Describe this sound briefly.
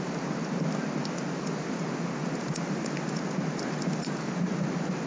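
Wood campfire crackling: irregular sharp crackles over a steady low rush of flame.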